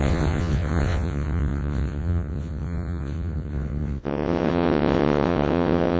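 Steady roar of rushing air and low rumble buffeting a phone's microphone just after the blast wave of the Beirut port explosion has swept over it. An abrupt cut about four seconds in switches to a steadier, duller rushing noise from another phone filming the burning port.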